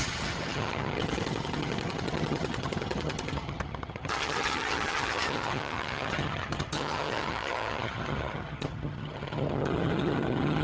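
A fast, even burst of automatic fire from an AH-1Z Viper's M197 20 mm three-barrel cannon. About four and a half seconds in it gives way to a sudden loud rushing roar as a Hydra 70 rocket streaks down and strikes the ground, followed by a shorter second rush and a single sharp crack.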